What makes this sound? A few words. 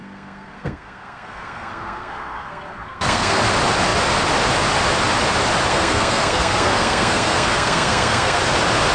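waterfall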